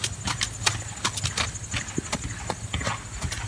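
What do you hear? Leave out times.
Hoofbeats of a ridden horse moving over a gravel ring: a run of irregular sharp strikes on the stony footing.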